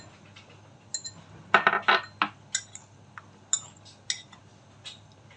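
A metal fork clinking and scraping against a white ceramic bowl while turning chicken wings in their marinade. There is a ringing clink at the start, a quick cluster of louder clinks about two seconds in, then scattered single taps.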